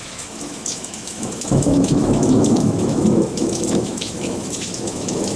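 A thunder rumble comes in sharply about two seconds in, is loudest for a second or two, then fades away, over steady rain with drops pattering.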